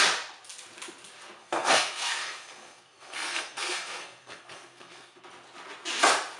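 Rustling and scraping of a cardboard shipping box and its packing being unpacked by hand, in four louder swishes a second or two apart with softer handling noises between.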